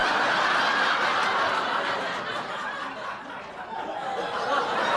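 Studio audience laughing, a dense wash of many people's laughter that eases a little in the middle and builds again near the end.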